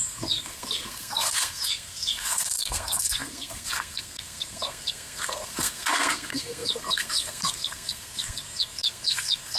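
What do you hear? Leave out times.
Birds chirping.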